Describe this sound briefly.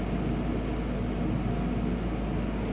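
Engine-room machinery running with a steady drone.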